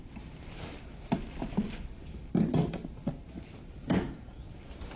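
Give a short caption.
Plastic lid and motor unit of a Fizler electric food chopper being fitted onto its glass bowl of cut tomatoes: a string of sharp clicks and knocks.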